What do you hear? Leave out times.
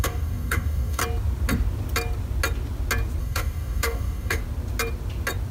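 Antique Ansonia Triumph 8-day mantel clock ticking, a steady, even tick-tock from its pendulum escapement.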